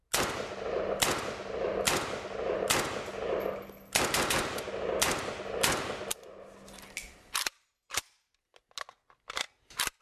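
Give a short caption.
Romanian Md.65 Kalashnikov (AKMS-pattern) rifle in 7.62×39mm firing.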